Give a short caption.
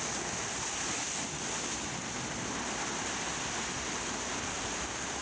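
Sea surf breaking and washing over a rocky shoreline, a steady rushing with slight swells in loudness.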